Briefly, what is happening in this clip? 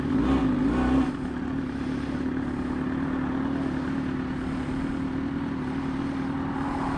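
Motorcycle engine holding a steady note at cruising speed.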